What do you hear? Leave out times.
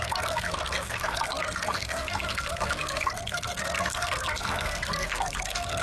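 Steady trickling, pouring water.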